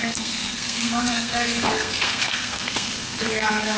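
Steady hiss of room and recording noise, with faint voices murmuring on and off and a small click just after the start.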